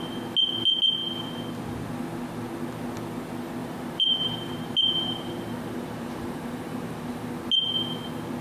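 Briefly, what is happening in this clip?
Haas CNC control keypad beeping as keys are pressed: about twenty short high beeps, each with a click, in irregular runs of one to three, over a steady low machine hum.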